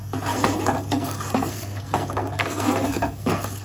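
Spatula stirring and scraping a thick spice paste around a non-stick kadai, in irregular strokes about twice a second.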